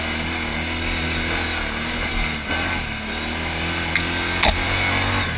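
Can-Am Outlander XMR 1000 ATV's V-twin engine running steadily under load on a steep rocky climb, with two sharp knocks a little after three and a half seconds in; the engine note eases off near the end.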